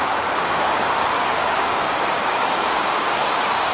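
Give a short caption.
Steady wash of city road traffic noise, an even hiss with no single vehicle standing out.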